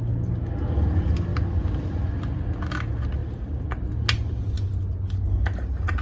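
Raw lobster tail shell being pried apart by hand: scattered crackles and clicks of the shell, with one sharp snap about halfway through, over a low steady rumble.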